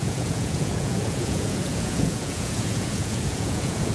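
Heavy rain falling steadily in a thunderstorm: a dense, even rush of noise, heaviest in the low end, with no distinct thunderclap.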